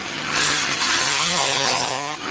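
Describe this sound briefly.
Motocross dirt bike engines revving hard as the bikes ride past on the track, the engine pitch climbing and falling.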